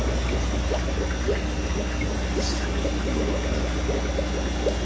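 Water dripping and trickling from a fish net into a tote of water, an irregular run of small plinks, over a steady low hum.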